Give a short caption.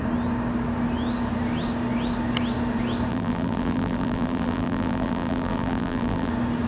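A steady mechanical hum, like a fan or air-conditioning unit.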